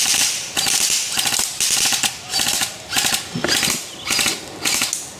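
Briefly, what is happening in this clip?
Airsoft guns firing on full auto.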